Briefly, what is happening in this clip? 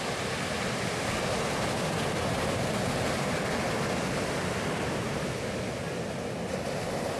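Ocean surf breaking and washing up a sandy beach.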